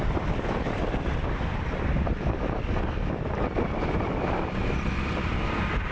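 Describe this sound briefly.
Heavy wind buffeting the phone's microphone, with road and engine noise underneath, from a vehicle travelling at speed.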